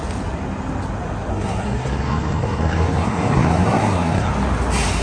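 Steady low rumble of street traffic, with a short hiss near the end.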